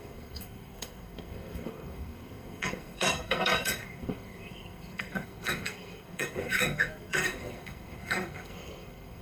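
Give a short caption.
Cutlery clinking: a knife tapping and scraping on a china plate while cooked rabbit meat is picked off the bone.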